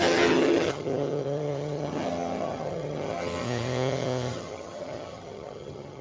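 Enduro dirt bike engine revving hard in repeated rises and falls while the bike climbs a steep, loose slope with its rear wheel spinning. The sound changes abruptly about half a second in, then rises in a longer pull and eases off near the end.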